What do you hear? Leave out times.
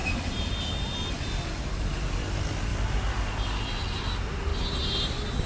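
Wheels of an Indian express train's passenger coaches rumbling on the rails as the last coach passes.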